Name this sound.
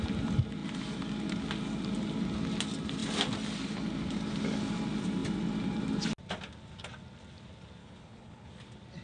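machine hum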